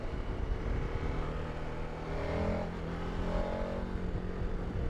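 Adventure motorcycle engine running at a steady note while riding along, with wind rush on the bike-mounted microphone.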